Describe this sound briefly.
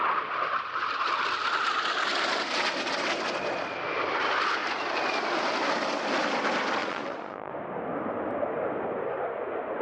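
Formation of F-5E Tiger II fighter jets flying past, their twin turbojet engines making a loud jet roar.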